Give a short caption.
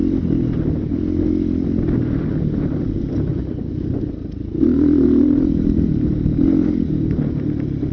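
Dirt bike engine heard up close from on the bike as it is raced along a trail, its pitch rising and falling over and over as the throttle is opened and closed through the turns.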